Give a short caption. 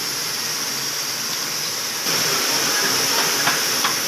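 Carton pasting machine running steadily: a mechanical hum with a strong high hiss.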